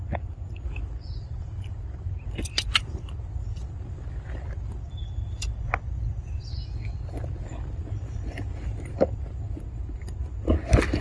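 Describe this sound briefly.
A macaque biting and chewing fruit close to the microphone: irregular wet crunches and clicks.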